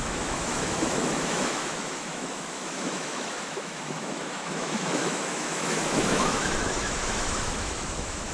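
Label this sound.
surf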